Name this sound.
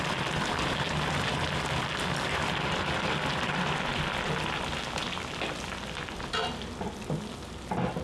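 boiling water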